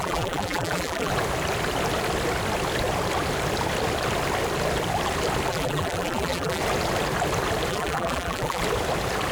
Soundscapes > Nature
Gentle stream before waterfall
Gentle stream picking up speed with the crash of the falls in the left channel. ORTF, Line Audio CM4's.
waterfall, river, stream, field-recording, water